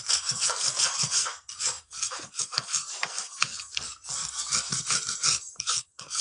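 Small brush wet with thinner scrubbing burnt residue off an amplifier circuit board: a fast run of scratchy back-and-forth strokes, broken by brief pauses a few times.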